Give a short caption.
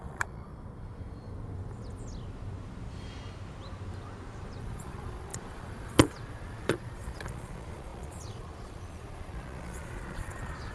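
Distant container freight train rolling away, a steady low rumble, with a few sharp clicks.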